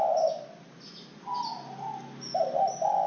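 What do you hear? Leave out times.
Spotted dove cooing in a steady, repeating pattern: a short higher note.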